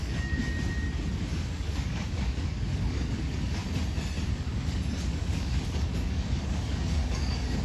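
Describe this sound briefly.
Freight trains: first a low diesel rumble from BNSF locomotives approaching.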